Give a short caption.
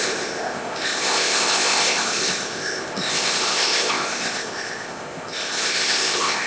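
Cordless drill boring into a wooden board, one hole after another along a line.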